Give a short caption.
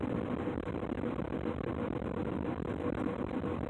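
John Deere S670 combine running steadily while harvesting wheat.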